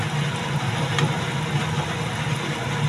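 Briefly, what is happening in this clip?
Curry simmering in a kadai on a gas stove.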